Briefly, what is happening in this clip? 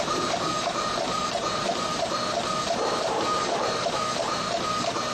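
Small portable inkjet printer printing a page.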